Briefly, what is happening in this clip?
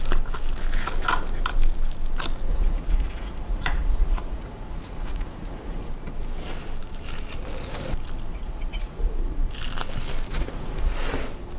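Close-up bench handling of a vintage Swiss AS 1123 wristwatch movement during disassembly.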